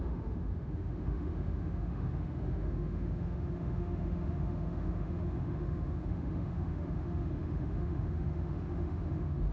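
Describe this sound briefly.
Car engine and road noise heard from inside the cabin while driving: a steady low rumble whose engine note shifts a couple of times as the speed changes.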